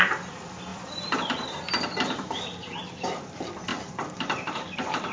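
Wooden spatula stirring and scraping a non-stick wok of thin, watery chhena masala just after the water has gone in: a quick run of scrapes with small squeaks. A sharp clatter comes just after the start and is the loudest sound.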